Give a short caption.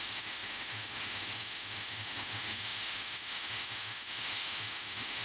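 Sauced mixed vegetables (cabbage, carrot and peas) sizzling steadily as they stir-fry in a non-stick pan, a spatula stirring them, over a steady low hum.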